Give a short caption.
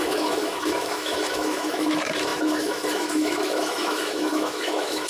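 Uncooked rice scooped with a small bowl from a woven basket and poured into a plastic basin: a steady grainy rushing hiss.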